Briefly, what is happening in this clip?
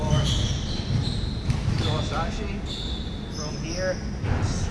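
Sports-hall background noise: indistinct voices, repeated dull thumps and short high squeaks, echoing in a large hall.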